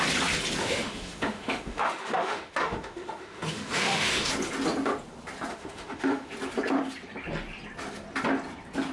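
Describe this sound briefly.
Water splashing and running in a bathtub while hard plastic Henry vacuum cleaner parts are washed by hand, with irregular knocks and scrapes of plastic against the tub.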